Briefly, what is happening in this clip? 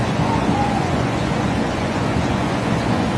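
Steady, unbroken rush of water from a creek that has burst its banks in flood.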